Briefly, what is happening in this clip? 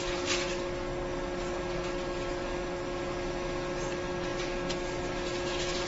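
JR 123 series electric railcar standing before departure: a steady two-pitched electrical hum from its onboard equipment, with a few short hisses of air.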